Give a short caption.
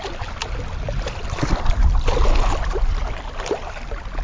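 Strong wind buffeting the microphone with a deep, constant rumble, over small waves washing and splashing against a rocky shoreline, with scattered light splashes.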